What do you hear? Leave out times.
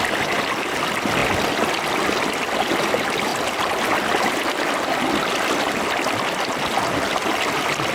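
Fast river water rushing and splashing steadily over and through a bamboo-slat fish trap.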